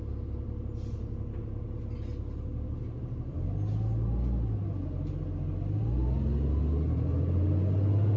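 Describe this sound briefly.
City bus engine and drivetrain heard from inside the cabin.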